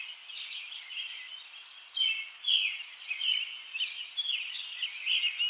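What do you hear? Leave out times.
Birds chirping in a dense, unbroken run of short, quick calls.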